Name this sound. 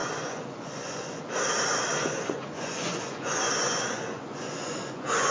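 breathing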